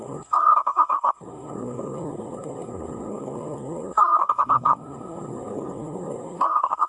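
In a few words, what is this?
zebra dove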